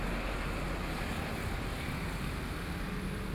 Traffic Noise, Sony PCM D50 + Soundman OKM II